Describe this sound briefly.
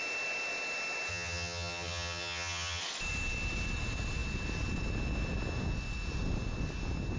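Dreame V10 cordless stick vacuum, fitted with a narrow brush nozzle, switched on in turbo mode: a click.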